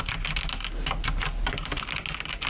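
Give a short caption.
Typing on a mechanical keyboard with brown tactile switches: runs of quick keystroke clicks, broken by a few short pauses.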